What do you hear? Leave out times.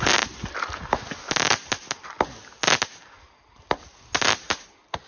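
A 25-shot consumer firework cake in a plastic body firing.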